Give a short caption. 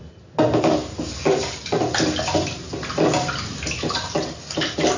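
Rice being washed by hand in a steel pot.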